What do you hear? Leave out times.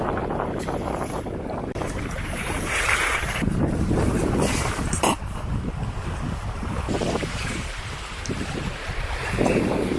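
Wind buffeting the microphone over river water splashing and lapping in the shallows, swelling and easing in gusts.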